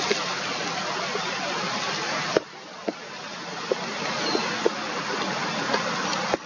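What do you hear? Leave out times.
Steady outdoor background hiss with a few faint clicks.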